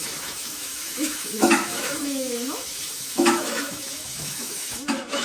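Wooden mallet thudding into steamed rice in a mochi mortar, three strikes about two seconds apart over a steady hiss.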